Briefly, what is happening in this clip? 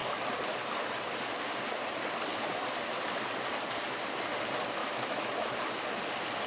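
Forest stream flowing: a steady, unbroken sound of running water.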